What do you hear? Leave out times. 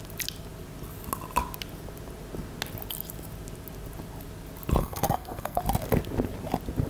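Close-miked biting and chewing of chunks of edible clay.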